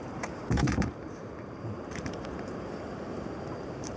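Steady wind and sea noise on the microphone, with a loud thump about a second in and a lighter knock near the end.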